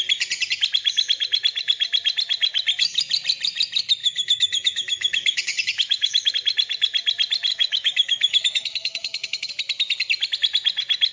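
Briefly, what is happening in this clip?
Lovebird giving a long, unbroken ngekek.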